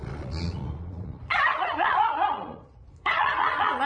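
A husky vocalizing in two stretches of wavering whines, the first starting about one and a half seconds in and the second near the end.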